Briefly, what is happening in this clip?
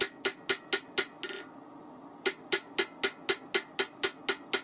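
Hand hammer striking a red-hot bar of high-carbon coil-spring steel on an anvil, drawing it out on the square.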